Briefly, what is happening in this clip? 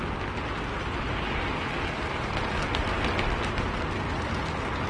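Steady rain ambience with computer keyboard typing over it.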